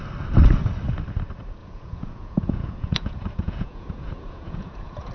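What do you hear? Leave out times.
Shallow surf water sloshing around a wading angler.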